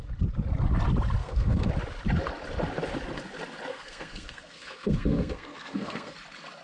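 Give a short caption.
A canoe being paddled: paddle strokes swishing and splashing in the water, with a few sharp knocks inside the canoe.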